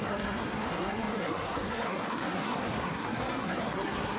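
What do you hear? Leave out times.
River water rushing steadily, with a few faint clicks.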